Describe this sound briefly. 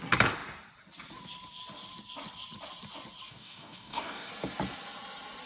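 Air hissing out of an inflated flowstopping gas bag as it is deflated, with a thin whistle in the hiss.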